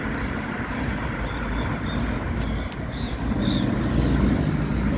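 Low, steady engine rumble of nearby traffic, growing louder with a low hum about three and a half seconds in, with faint high chirps over it in the first few seconds.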